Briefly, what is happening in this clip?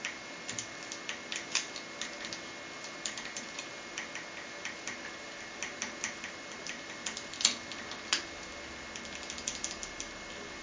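Irregular small metallic clicks and ticks of a lock pick raking and lifting the pins inside a Thirard Surveyor five-pin tumbler euro cylinder.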